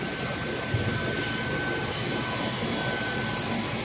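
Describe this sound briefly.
A Suntech textile machine running under test.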